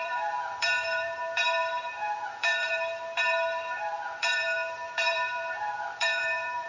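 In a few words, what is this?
church bell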